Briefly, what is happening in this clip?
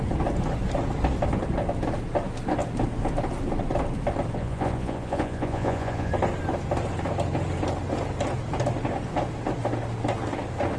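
Steady rain pattering, a dense run of small close drops ticking over a soft hiss.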